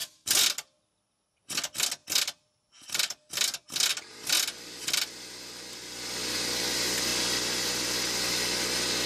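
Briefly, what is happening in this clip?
Pneumatic impact wrench firing in a string of short bursts to break loose a lower control arm bolt.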